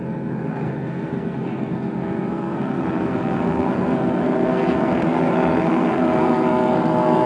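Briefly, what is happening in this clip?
Grumman Goose's twin radial engines running on approach to a water landing, growing steadily louder as the aircraft comes nearer.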